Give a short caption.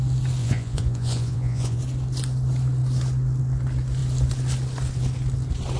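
Dry brush and leaf litter crackling and rustling, with scattered sharp snaps and clicks, as branches are cut with hand loppers and pulled from a thicket. A steady low hum runs underneath.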